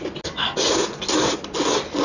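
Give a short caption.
Close-miked eating sounds in irregular bursts: noodles being slurped, chewing, and broth sipped from a bowl.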